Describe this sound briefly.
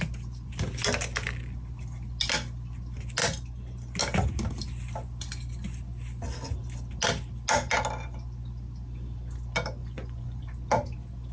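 A kitten batting a small plastic toy about among wooden table legs on a wooden floor: scattered sharp clicks and knocks at irregular intervals, over a steady low hum.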